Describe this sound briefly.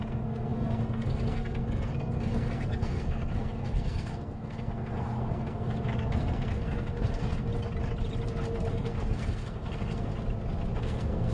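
Volvo B9TL double-decker bus driving along, heard from inside the saloon: its engine running with the engine cooling fan giving a steady hoover-like whir over the road rumble. Some of the whining tones fade in and out as the bus drives.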